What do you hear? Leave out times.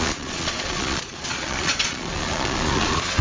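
Sliced onions sizzling in hot oil in a stainless steel pot, a steady frying hiss.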